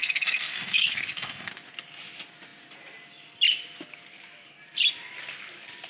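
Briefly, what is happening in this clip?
Budgerigars chirping in short, high bursts.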